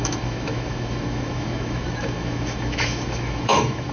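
Hydraulic floor jack being pumped by its long handle, with a few faint clicks and one sharp clank near the end, over a steady low hum.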